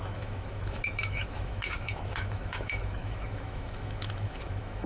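A metal spoon clinking against a small glass bowl while scooping oatmeal: a quick run of about six sharp clinks between one and three seconds in.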